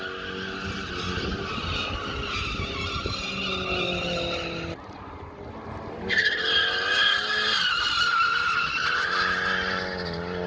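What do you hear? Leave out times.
Nissan S15 200SX drifting: its tyres screech almost without break while the turbocharged SR20DET four-cylinder revs up and down.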